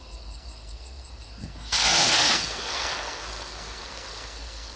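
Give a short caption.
Two Funke Bomben Raketen stick rockets fired one after the other.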